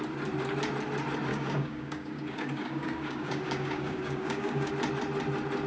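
Electric domestic sewing machine running steadily, its motor hum laced with the needle's rapid, even ticking as it stitches satin fabric. It eases off briefly about two seconds in, then carries on.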